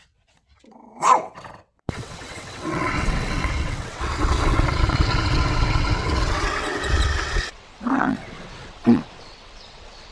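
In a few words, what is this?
dog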